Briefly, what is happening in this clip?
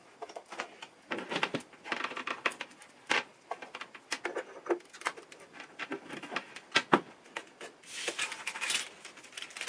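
Handling noises while setting up a sewing machine: the power cord and foot pedal rattling and knocking as they are untangled and plugged in, and small plastic clicks as the thread spool is fitted.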